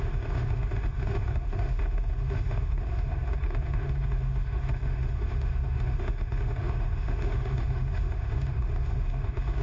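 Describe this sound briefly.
Off-road vehicle engine running steadily at speed on a dirt road, heard as a loud, constant low rumble mixed with wind on the microphone.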